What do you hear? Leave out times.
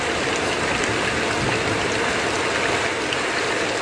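Heavy rain falling steadily on a tin roof, with runoff streaming off the eaves: an even, unbroken hiss.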